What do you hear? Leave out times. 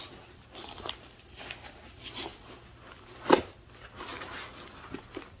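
Plastic zip-top seed bags and paper seed packets crinkling and rustling in a cardboard box as a cat climbs in and noses among them, with scattered small knocks.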